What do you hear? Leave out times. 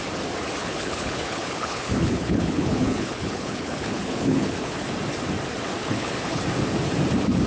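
Heavy rain falling steadily on clay tile roofs and garden foliage, with thunder.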